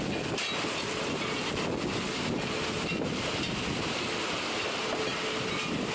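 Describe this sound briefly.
Heavy rain pouring steadily, with scattered sharp ticks of drops. A distant steady horn-like tone sounds through it.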